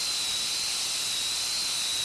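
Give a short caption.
A 650-watt angle grinder fitted with a chainsaw converter attachment, running at high speed: a steady high-pitched whine over a hiss.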